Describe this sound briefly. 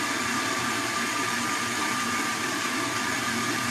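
Countertop blender running steadily at high speed, blending ice into lemon concentrate.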